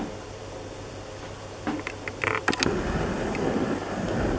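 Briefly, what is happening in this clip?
Handling noise: a few light knocks and clicks.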